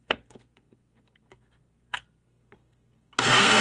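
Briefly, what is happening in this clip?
Ninja blender motor running, blending a cut-up raw potato with juice into a thick liquid. It runs in long bursts.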